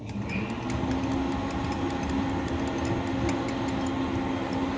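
Small handheld electric whisk running in a glass cup of thick mayonnaise sauce. Its motor spins up about half a second in, rising slightly in pitch, and then whirs steadily. The wire whisk ticks lightly against the glass.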